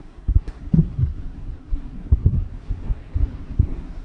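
A series of irregular low thuds and knocks, about ten in four seconds, the loudest about a second in.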